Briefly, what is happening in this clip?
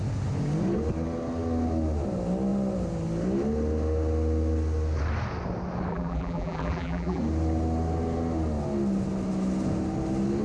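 Outboard jet boat engine running under way, its revs rising and falling again and again with the throttle as the boat works up a shallow river.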